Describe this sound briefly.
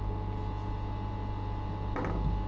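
Steady electrical hum on a repair bench.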